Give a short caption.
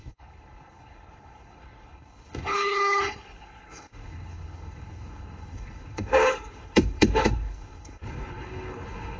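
Volkswagen car horns sounded in a series of separate clips: a click.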